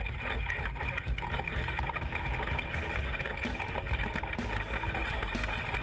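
Ski-bike's front ski scraping and rattling over packed snow and ice as it slides downhill, heard as a continuous rumble through a camera mounted on the bike, with wind on the microphone.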